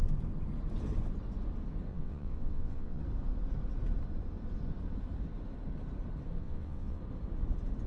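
Hino Profia truck tractor driving along a road, heard inside its cab: a loud, steady low rumble of engine and road noise.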